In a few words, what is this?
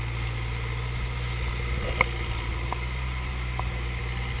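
engine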